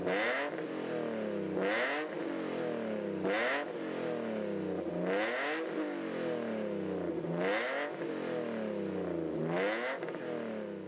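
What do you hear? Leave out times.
Alfa Romeo GTV 3.0 V6 engine free-revved through a one-off stainless steel exhaust with an exhaust control valve.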